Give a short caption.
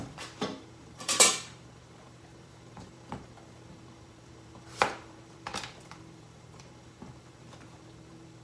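Covered pan of crab simmering in coconut milk on an electric stove: irregular sharp pops and clicks come from under the glass lid.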